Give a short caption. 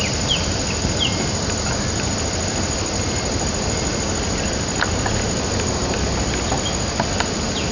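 Steady, high-pitched insect chorus of a tropical forest, broken by a few sharp clicks and some faint short chirps.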